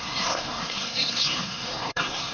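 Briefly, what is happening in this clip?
Long-stemmed greens sizzling in a large wok over a wood fire as a metal spatula stirs them, with a couple of sharp clicks of the spatula against the wok.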